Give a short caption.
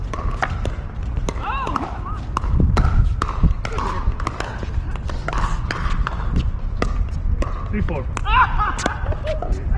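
Pickleball rally: sharp pops of paddles striking a plastic pickleball, at irregular intervals throughout.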